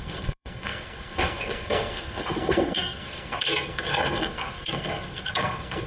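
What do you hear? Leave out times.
Scattered metallic clinks and knocks of a wrench working a rusty square-head bolt loose from a steam engine crankshaft's web and the bolt being taken out.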